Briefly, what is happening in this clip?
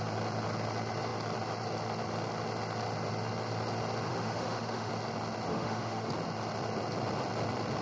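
Motorcycle engine running steadily under way, with a constant low engine note and road noise.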